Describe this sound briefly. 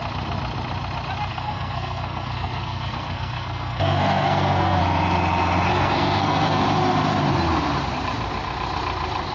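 Belarus tractor diesel engines running steadily under load while pulling a heavily loaded sugarcane trolley through soft ground.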